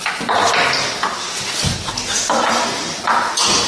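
Pegs knocking into and out of the holes of a wooden peg board as a climber moves along it: a string of irregular sharp clunks, roughly two or three a second, with a duller thump about two seconds in.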